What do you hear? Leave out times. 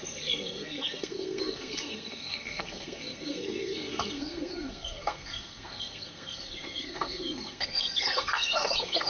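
Farmyard poultry.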